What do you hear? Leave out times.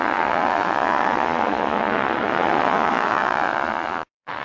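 Jet engine noise from a British Airways Airbus A320-family airliner climbing away after take-off.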